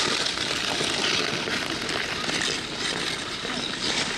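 Ice skate blades scraping and hissing over the ice as several skaters glide and push off, in irregular strokes.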